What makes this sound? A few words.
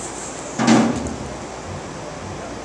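thump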